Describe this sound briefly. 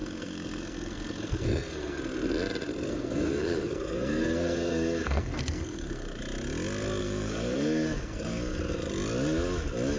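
Dirt bike engine heard from on board while riding, revving up and falling back again and again as the throttle is opened and closed.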